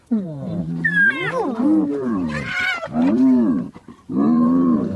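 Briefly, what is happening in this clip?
Spotted hyenas calling. A couple of rough, noisy calls come first.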